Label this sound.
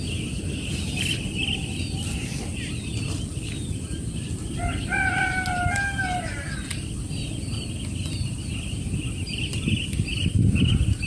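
rooster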